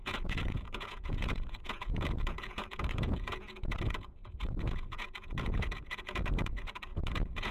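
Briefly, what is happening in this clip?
Wind buffeting the microphone of a model rocket's onboard camera during descent: a loud, gusty rushing with irregular rapid pulses, heaviest in the low end.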